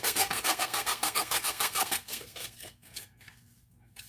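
Sandpaper rubbed quickly back and forth by hand over the epoxy-coated stainless steel rim of a tumbler, about six strokes a second, sanding it down to bare a little of the steel. The strokes thin out and stop about two and a half seconds in, then start again at the very end.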